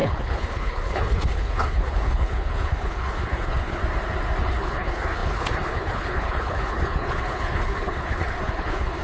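Wind buffeting the phone's microphone: a steady low rumble with uneven gusts.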